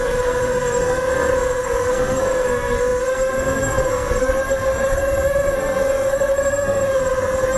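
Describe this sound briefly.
Graupner Alpha250 racing quadcopter's electric motors and propellers whining in flight, heard from its onboard camera.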